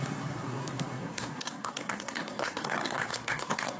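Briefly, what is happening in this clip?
A few people clapping.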